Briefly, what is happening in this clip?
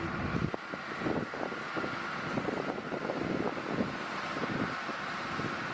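Diesel engines of heavy earthmoving machinery running steadily.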